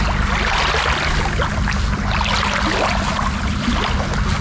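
Small waves lapping and splashing in shallow water, in irregular soft washes, over a steady low wind rumble on the microphone.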